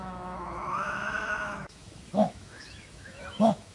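Black-and-white cat giving a long, drawn-out yowl that rises and falls in pitch and cuts off about two seconds in. Two short, separate calls follow later.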